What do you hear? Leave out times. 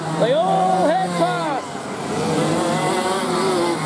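Several 125cc two-stroke racing kart engines revving, their pitch rising and falling over one another as the karts brake and accelerate through the corners.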